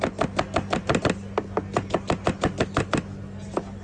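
Knife chopping rapidly on a cutting board, about six even strokes a second, which stops about three seconds in and is followed by a couple of single strokes.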